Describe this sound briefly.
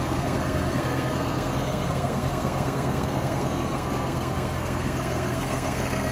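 New Holland T7.210 tractor's diesel engine idling steadily.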